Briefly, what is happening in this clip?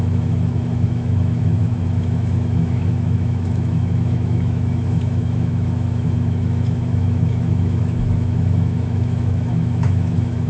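Steady low hum of a running machine such as a fan or appliance, unchanging throughout, with a few faint small clicks.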